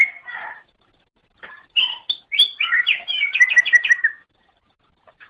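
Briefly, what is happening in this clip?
Cucak ijo (green leafbird) singing.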